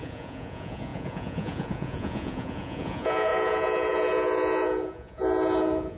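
Freight train cars rolling past with a steady rumble. About two and a half seconds in, a diesel locomotive's air horn sounds a chord of several tones: a long blast, a brief break, a shorter blast, then another blast starting near the end.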